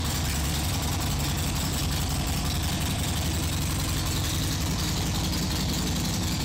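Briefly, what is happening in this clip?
2012 Harley-Davidson Seventy-Two Sportster's 1200 cc air-cooled V-twin idling through Cycle Shack slip-on mufflers, very loud and close to the recording's limit.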